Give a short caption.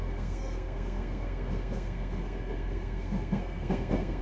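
Toei 5300 series subway train, a Mitsubishi GTO-VVVF set, running on the line.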